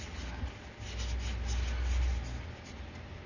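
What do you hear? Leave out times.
Trading cards being handled and slid against one another, with quiet, scattered clicks and rustles over a low steady hum.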